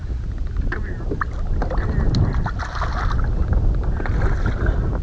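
Wind rushing over the microphone and water moving against a bass boat's hull while a hooked bass is fought close to the boat, with a few sharp clicks and a short splashy hiss near the middle.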